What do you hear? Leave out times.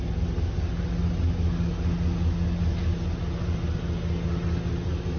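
The ambulance's 6.0 L Vortec V8 gas engine idling: a steady low rumble with a constant hum.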